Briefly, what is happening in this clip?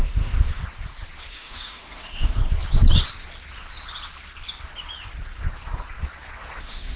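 Small birds singing and chirping steadily, with low rumbling buffets against the microphone several times.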